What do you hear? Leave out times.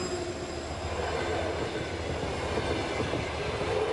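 TEP70 diesel locomotive passing close by.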